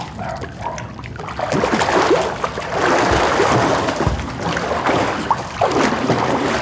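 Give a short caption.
Heavy, irregular splashing and sloshing of swimming-pool water as a person thrashes and struggles in it, as if drowning.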